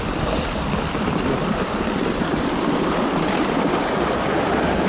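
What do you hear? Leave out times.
Mountain bike ridden over a dirt and leaf-covered trail: a steady rush of tyre and wind noise on the microphone, with scattered knocks and rattles from the bike over bumps.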